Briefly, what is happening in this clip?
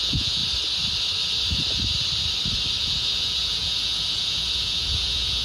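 Chorus of cicadas droning steadily, a continuous high buzz with no breaks.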